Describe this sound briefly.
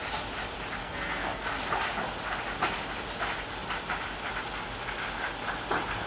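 Burning substation power transformer: a steady rushing noise with irregular crackles and pops.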